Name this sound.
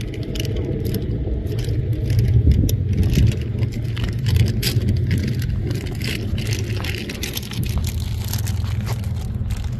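wind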